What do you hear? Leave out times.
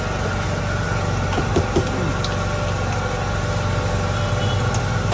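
An engine running steadily at a constant speed, an even hum.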